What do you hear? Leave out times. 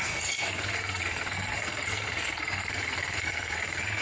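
Mahindra 575 tractor's four-cylinder diesel engine running steadily while its hydraulic tipping trailer is raised to dump manure.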